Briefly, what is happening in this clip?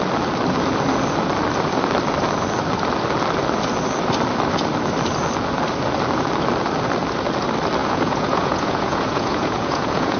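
Steady rushing of water pouring from a zoo rain tower.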